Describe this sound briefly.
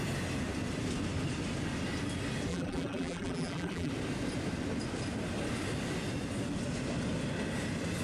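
Double-stack intermodal freight cars rolling steadily past: a continuous rumble of wheels on rail with clicking over the joints and a faint high squeal at times.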